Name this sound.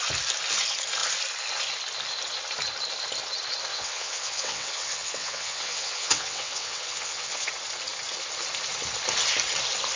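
frying food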